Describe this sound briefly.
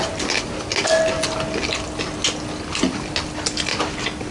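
Close-up eating sounds: chewing, lip smacks and scattered mouth clicks as several people eat fried pork and rice by hand.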